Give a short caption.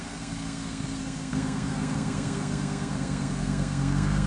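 Car engine running steadily at idle.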